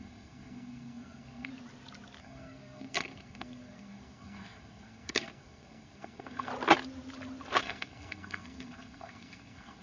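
Water splashing and sloshing as feet wade through shallow water: several short, sharp splashes, the loudest about six and a half seconds in, over a faint steady low hum.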